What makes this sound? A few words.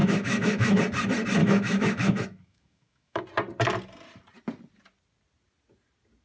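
hand saw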